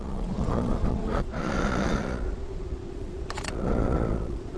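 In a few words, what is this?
camera shutter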